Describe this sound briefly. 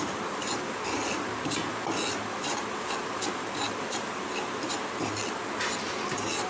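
Wooden spatula stirring and scraping raw rice flour around a pan as the flour dry-roasts: a steady run of short, irregular scrapes.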